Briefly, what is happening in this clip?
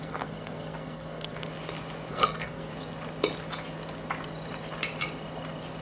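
A metal fork clinking and scraping against a plate, with chewing, as someone eats. A scatter of short sharp clinks.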